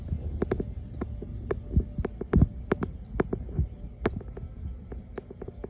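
Irregular pops and low thumps, a few a second, over a low hum: air from an aquarium airstone bubbling up and bursting at the water surface.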